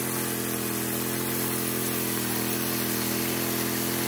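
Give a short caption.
Range Road 5032 bandsaw mill's gasoline engine running steadily under load as the band blade saws through a plum log.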